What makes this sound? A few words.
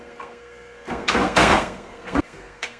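die-cutting press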